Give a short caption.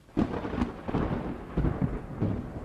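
Steady rain with two peals of thunder.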